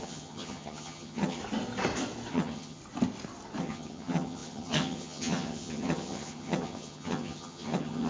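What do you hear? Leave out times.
Horse chewing hay with its muzzle down in a hanging feed bin.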